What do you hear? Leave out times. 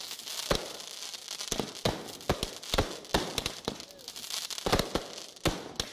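Fireworks display.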